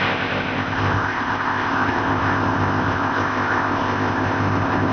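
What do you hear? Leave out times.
Twin Mercury 225 HP OptiMax two-stroke outboards running steadily at planing speed, with wind and water rushing past the hull.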